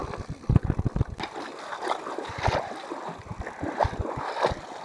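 Shallow river water splashing and gurgling during a mountain-bike river crossing. A run of low knocks and thumps comes first, for about the first second and a half.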